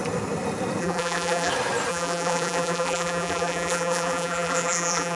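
Steady outdoor background noise with a low constant hum. About four and a half seconds in, a small bird gives three or four brief, high, quickly descending chirps in quick succession.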